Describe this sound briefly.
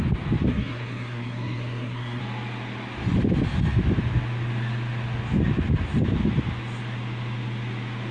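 1960s GE oscillating desk fan running.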